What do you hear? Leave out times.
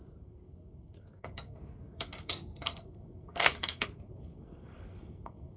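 Metallic clicks and clacks of a Gras single-shot bolt-action rifle's bolt being worked after a black powder shot, opened to extract the fired case and closed again.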